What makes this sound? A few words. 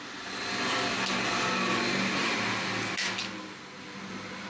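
ice-cream stick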